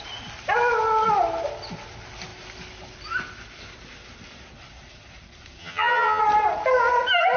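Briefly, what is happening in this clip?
A pack of beagles baying while running a rabbit's scent trail.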